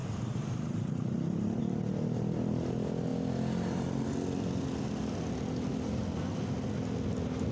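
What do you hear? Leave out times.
A Honda Scoopy scooter's small single-cylinder engine running steadily while riding in town traffic, heard from the rider's position with road and wind noise.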